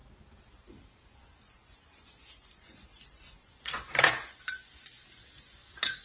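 A glass perfume bottle lifted off a glass shelf, clinking and scraping against it about four seconds in, followed by a few sharp clicks as the bottle is handled.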